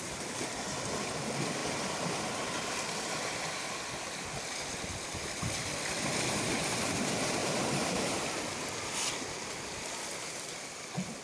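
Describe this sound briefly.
Sea waves washing over and against shoreline rocks.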